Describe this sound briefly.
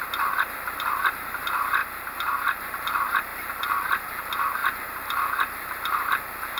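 Homemade solenoid engine running on 9 volts: a steady rhythm of mechanical clicks as the solenoid drives the flywheel round.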